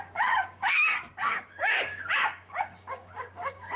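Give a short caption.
Young Boxer puppies crying and whimpering.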